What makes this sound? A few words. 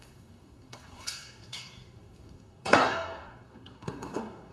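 baking dish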